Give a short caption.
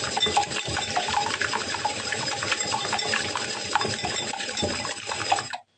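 Wire balloon whisk beating a runny egg mixture in a ceramic bowl: rapid clicking of the wires against the bowl with liquid sloshing.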